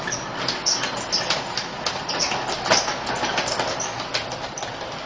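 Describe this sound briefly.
Model diesel locomotive running along the track with a train of empty beet wagons: a steady running hum under a quick, irregular clicking of wheels over the rail joints.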